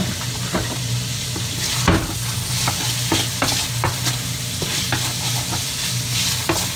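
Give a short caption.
Shrimp and squid sizzling in a nonstick frying pan while a wooden spatula stirs them.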